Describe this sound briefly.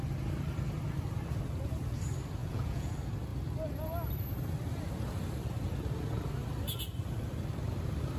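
Street traffic: a slow line of vans and motorcycles passing, heard as a steady low rumble, with voices mixed in.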